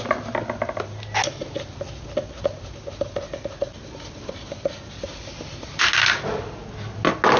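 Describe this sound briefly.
Hard plastic parts of an electric fan's stand and base being handled on a tile floor: scattered clicks and knocks.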